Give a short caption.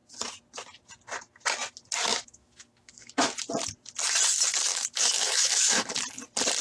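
A hockey card pack wrapper being torn open and crinkled by hand.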